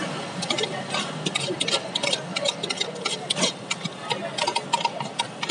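Metal spoon clinking and scraping against a stainless-steel cup while thick yogurt is scooped into it, in many quick, irregular clicks over a steady low hum.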